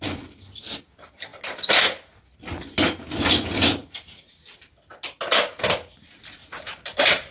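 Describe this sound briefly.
Irregular sharp clicks and knocks as wall tiles are set and pressed into place and plastic tile-leveling clips and wedges are fitted in the joints between them.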